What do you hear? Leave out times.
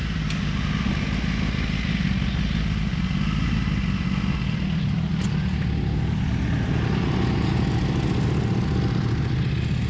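Motocross dirt bike engines running under race throttle, with engine pitch rising and falling as the bikes rev.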